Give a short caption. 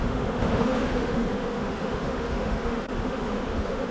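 Honeybees buzzing in a steady hum over an opened hive as a crowded brood frame is lifted out, with a few faint knocks from handling the frame.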